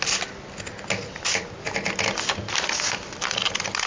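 Scissors snipping through several layers of folded paper: a run of short, crisp cuts at an uneven pace.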